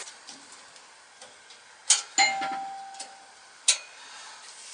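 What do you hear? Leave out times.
Gas furnace cabinet.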